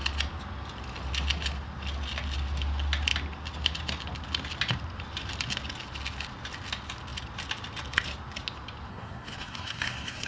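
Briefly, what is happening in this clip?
Gerbil gnawing and tearing a cardboard tube: rapid, irregular crackling and snapping of cardboard being bitten and ripped apart.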